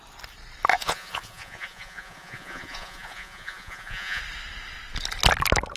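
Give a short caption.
Water sloshing and gurgling in irregular bursts, broken by many sharp clicks and knocks, as picked up by action cameras in and under the water.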